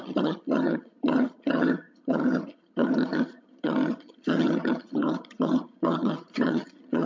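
Wild boar calling in a rapid run of short grunting calls, about two a second. It is a boar's mating call, the kind played as a lure to call boar in.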